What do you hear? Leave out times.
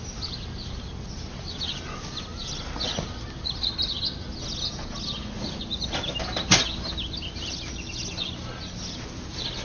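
Songbirds chirping on and off in the background, with a few sharp knocks of concrete bricks being handled on a wire cage trap.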